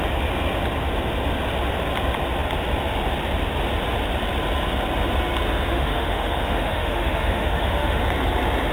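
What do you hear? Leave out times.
Freight train rolling past with its diesel locomotives running, a steady rail and engine noise.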